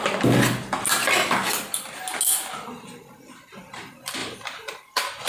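A few light clicks and knocks spread across a few seconds, from a glass face-cream jar being handled.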